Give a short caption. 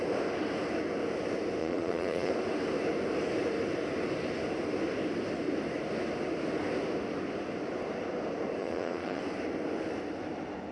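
Jet aircraft engine spooled up to high power.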